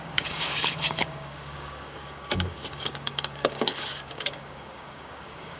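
Scattered light clicks and taps from hands and camera handling around the boat's seats and dash fittings, with a single thump about two and a half seconds in, over a faint low hum that stops about four and a half seconds in.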